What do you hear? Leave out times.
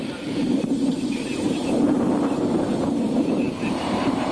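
BriSCA Formula 1 stock cars racing, their V8 engines running together as a continuous rough din that rises and falls as the pack circulates.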